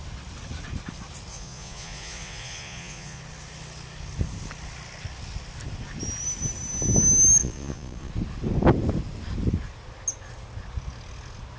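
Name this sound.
dog whistle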